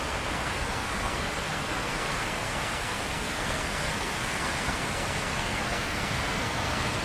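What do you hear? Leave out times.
Steady rushing of a mountain stream cascading down over rocks.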